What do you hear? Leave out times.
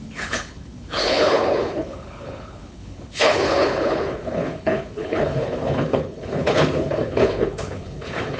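A latex balloon being blown up by mouth.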